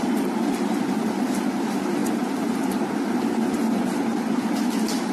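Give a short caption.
A steady low mechanical hum with a few faint clicks as plastic basket wire is handled.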